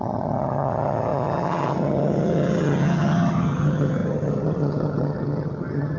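Small dirt bike engine riding past close by: its pitch climbs, drops sharply about one and a half seconds in, and the engine fades toward the end.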